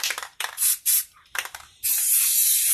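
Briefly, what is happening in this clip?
Aerosol can of Kona brown spray paint rattled a few times.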